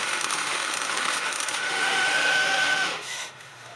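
Banknote counting machine feeding and counting a stack of notes, a fast rattling riffle of paper over a steady motor whine. It stops about three seconds in, when it reaches a batch of 100 notes.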